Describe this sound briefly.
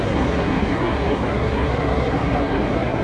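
JR 521 series electric multiple units moving along the station platforms: a loud, steady rumble of wheels and traction equipment with a low hum underneath.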